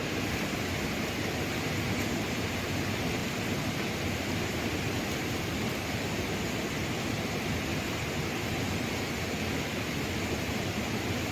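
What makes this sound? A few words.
stream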